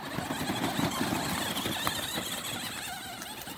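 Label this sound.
RC truck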